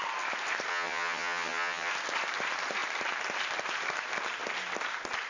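Audience applauding: dense, steady clapping from many hands, easing off slightly near the end.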